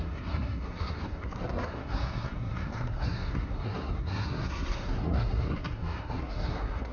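Wind buffeting the camera microphone and mountain-bike tyres rolling fast over dry dirt singletrack, with the bike rattling over small bumps. A short hiss repeats about twice a second throughout.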